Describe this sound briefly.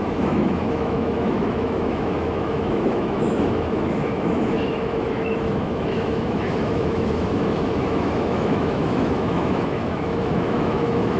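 Old metro train heard from inside the car as it accelerates.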